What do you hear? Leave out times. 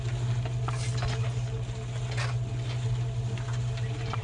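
Small electric motor running steadily, shaking a miniature vibrating sand sieve, with a continuous hiss of sand sifting through the mesh and pouring down the chute. Scattered clicks of grit and small stones hitting the metal trays.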